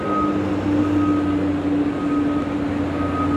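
Steady engine hum with a vehicle's reversing alarm beeping about once a second.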